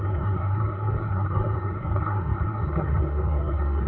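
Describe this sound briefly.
Motorcycle engine running under way, heard from a camera on the bike, its pitch falling as it slows and rising again as it accelerates.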